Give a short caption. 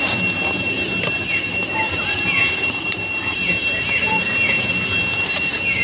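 Forest ambience: a steady, high-pitched insect drone.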